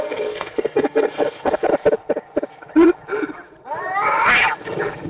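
Two domestic cats fighting: a flurry of short sharp scuffling noises, then one rising screech a little over three and a half seconds in.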